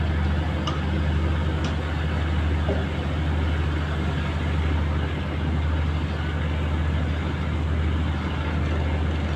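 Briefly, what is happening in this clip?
Diesel engine of a large wooden fishing boat running steadily: a deep, constant drone with a slight regular pulse.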